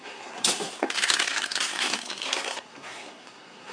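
Crinkling of thin plastic bags around model-kit sprues as plastic runners are handled, loudest through the first few seconds and then tailing off.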